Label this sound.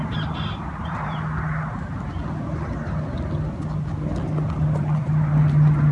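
birds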